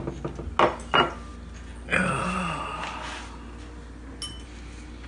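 Two sharp clinks of a plate knocked against a table about a second in, the second with a brief ring, followed by a man's drawn-out vocal sound and a small click near the end.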